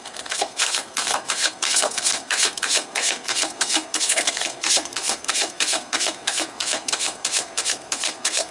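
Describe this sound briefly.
A deck of tarot cards being shuffled by hand: a rapid run of crisp card clicks.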